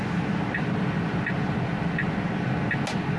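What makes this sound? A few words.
turn signal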